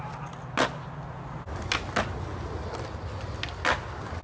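Skateboard wheels rolling on concrete with a low rumble, broken by three sharp clacks of the board striking the concrete, the loudest near the end.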